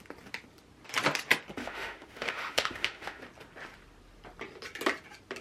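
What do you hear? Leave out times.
Hands unpacking parcels: cardboard box flaps and plastic packaging rustling and crinkling in irregular bursts, with a few light clinks and knocks as a tableware set of bowl and fork is set on the table.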